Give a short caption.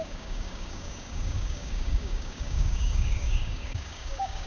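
A bird gives a short two-note call.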